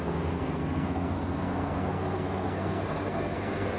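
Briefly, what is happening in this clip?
City street traffic: cars, pickup trucks and buses running and passing on the road.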